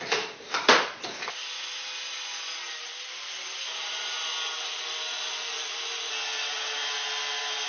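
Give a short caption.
A few sharp metallic clanks as the wire grill grate is handled and clamped.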